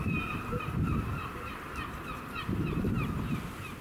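Birds calling outdoors: a run of short, repeated honking calls, several a second, over a low rumble, fading out near the end.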